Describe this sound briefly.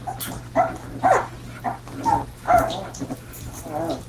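Three-week-old puppies whimpering and squeaking in many short, high cries, some dropping in pitch, over a steady low hum.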